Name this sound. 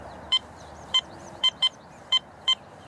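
metal detector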